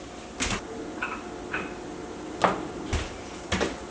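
A few separate soft knocks and thumps, about four, from a person on their feet moving beside a table, with two faint short squeaks about a second in.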